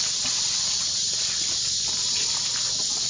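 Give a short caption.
A steady high hiss, with scattered light rustles and twig clicks of macaques moving through the leaves and branches.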